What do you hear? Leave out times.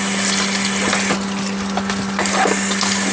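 Tap water running into a kitchen sink while a sponge scrubs the sink's surface, over a steady low hum.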